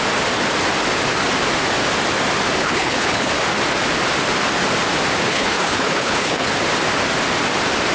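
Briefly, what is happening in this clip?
Rushing water of a mountain river pouring over a waterfall: a steady, even rush that does not change.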